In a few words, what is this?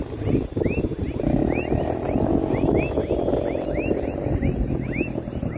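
motorcycle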